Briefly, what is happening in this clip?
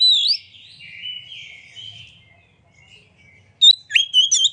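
Male oriental magpie-robin (kacer) singing in full voice.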